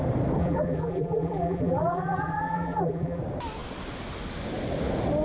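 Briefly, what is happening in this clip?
A steady rushing noise like running water.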